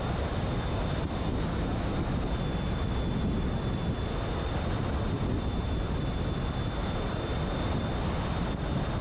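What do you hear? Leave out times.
Steady road and wind noise from a car cruising on a paved highway, with a faint thin high whine over it.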